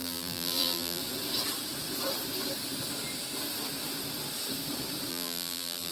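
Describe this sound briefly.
A high-pressure washer's water jet hissing against a tractor's steel hitch and linkage, with the washing pump running underneath.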